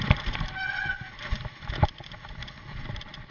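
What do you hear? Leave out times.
Mountain bike descending a rough dirt trail at speed: tyres rumbling over dirt and roots while the bike rattles and knocks over the bumps, with louder rough patches on the bumpier sections.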